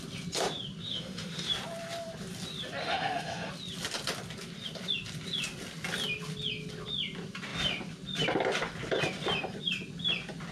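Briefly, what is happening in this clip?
Chickens clucking, with many short high cheeps repeated all through. Scattered knocks and rustles of kitchen handling.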